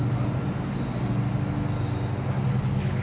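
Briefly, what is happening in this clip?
A steady low hum, with insects trilling steadily at a high pitch in the background.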